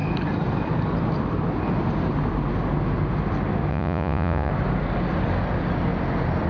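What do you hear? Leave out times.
Steady city street traffic noise: motorbike and car engines running and passing, a continuous even rumble with no single event standing out.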